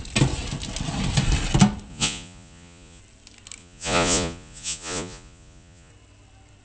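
Metal baking tray being pulled out of the oven on its rack: scraping and clattering for about two seconds, ending in a sharp clack, then another short bout of rattling about three and a half seconds in.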